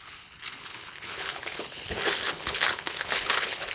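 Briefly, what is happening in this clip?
Plastic and paper packaging of a diamond painting kit crinkling and rustling as it is handled, with irregular crackles throughout.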